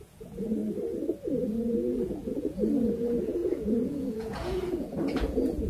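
Domestic pigeons cooing faintly, a steady string of short, low, rising-and-falling coos. A brief rustle of feathers comes near the end as a wing is spread out.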